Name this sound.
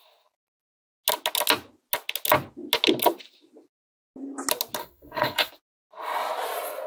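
magnetic balls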